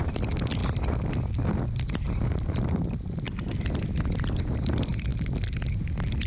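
Squall-force wind buffeting the microphone in a loud, uneven rumble over rushing, breaking seas, with many sharp ticks of rain and spray striking the camera.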